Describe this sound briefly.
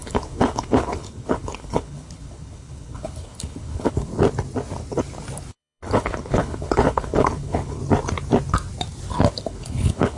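Close-miked crunching bites and chewing of a crumbly white food, in irregular runs of sharp crackles.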